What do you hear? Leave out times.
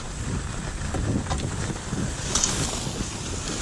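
Wind buffeting a skier's action-camera microphone as he skis downhill, with the skis hissing over packed snow.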